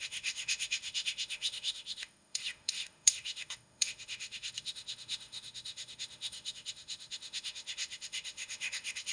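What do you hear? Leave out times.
A lathe cutting tool's tip being honed by hand on a square carborundum stone to give it a tiny radius.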